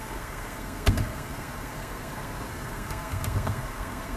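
Computer mouse clicking: one clear click about a second in, then a few fainter clicks a little past three seconds, over quiet room hiss.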